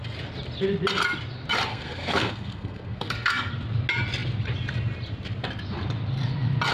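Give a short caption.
Steel bricklaying trowel scraping and clinking against mortar and hollow red clay bricks, with many short, sharp taps and scrapes as bricks are laid and set.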